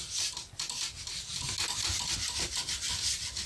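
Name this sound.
whiteboard eraser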